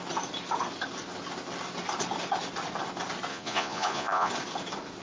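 Wire whisk tapping and scraping against a glass bowl in quick, faint, uneven clicks while vegan butter and sugar are creamed by hand.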